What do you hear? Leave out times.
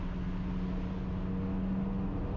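Nissan 300ZX's V6 engine heard from inside the cabin under hard acceleration at highway speed.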